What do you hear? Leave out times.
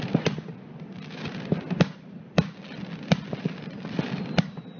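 Aerial fireworks display.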